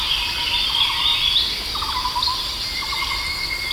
Bird sounds, Crowing sounds, Morning road in the mountains